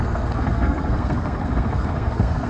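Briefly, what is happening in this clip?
Steady low rumble on the deck of a moving riverboat: the boat's engine running, mixed with wind buffeting the microphone.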